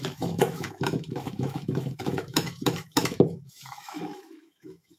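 Thick scone batter being beaten by hand in a bowl, the utensil knocking against the bowl about three times a second. The beating stops about three and a half seconds in, followed by a few soft scrapes.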